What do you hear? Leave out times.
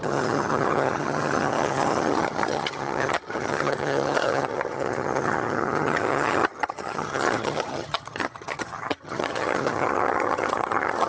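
Skateboard wheels rolling on concrete and pavement, with sharp wooden clacks of the board popping and landing several times at irregular intervals.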